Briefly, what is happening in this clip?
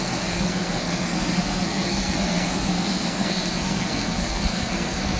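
Steady outdoor ambience with a constant low hum, uneven low rumble like wind on the microphone, and a steady high buzzing band.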